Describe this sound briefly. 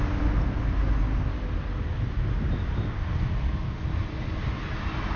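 Steady road traffic noise from vehicles on a busy city flyover, with wind rumbling on the microphone.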